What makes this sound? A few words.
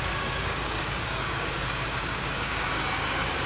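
power drill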